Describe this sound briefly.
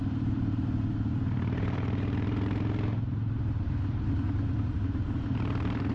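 Harley-Davidson motorcycle's V-twin engine running steadily while riding.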